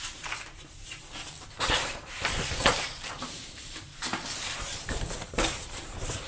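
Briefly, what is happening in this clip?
Sheets of paper being handled and shifted, in irregular rustling bursts.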